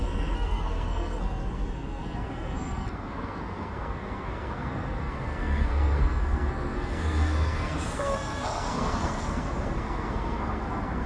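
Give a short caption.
City buses running in a bus corridor, their engines rumbling as they pull in and move off at the stop, over steady road traffic.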